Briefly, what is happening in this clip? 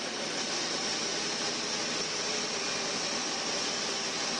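Caterpillar D8H bulldozer's six-cylinder diesel running hard while the dozer pushes dirt, heard close up from the operator's seat.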